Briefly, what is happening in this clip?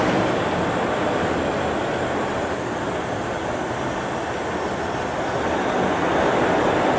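Ferry's engine running with a steady hum.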